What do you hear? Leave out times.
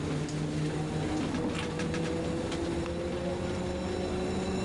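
Vintage 1500 V DC electric railcar running, its traction motor whine rising slowly in pitch as it gathers speed over the rumble of the ride.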